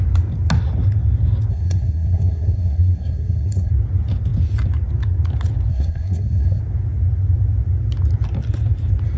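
Hard plastic robot-dog toy (Hasbro I-Dog) handled and turned in the hands: scattered light clicks and taps of plastic against fingers, over a steady low hum.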